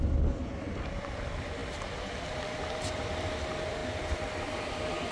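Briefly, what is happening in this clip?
A car driving on a road, heard from inside the cabin: steady engine and road noise.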